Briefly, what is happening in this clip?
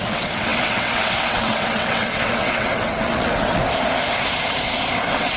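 Aircraft engines and propellers running steadily and loudly.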